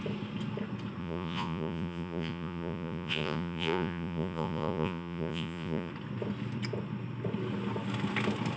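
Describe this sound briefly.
Chicken adobo simmering in a covered pan: a steady bubbling tick over a low hum, with a few sharp clinks of a pot lid being handled.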